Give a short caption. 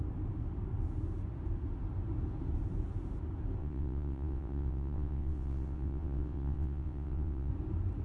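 Road and tyre noise inside the cabin of a Tesla Model X electric SUV cruising on a highway.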